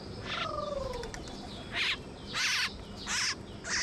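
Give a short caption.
A flock of birds, glossy starlings among them, calling close by.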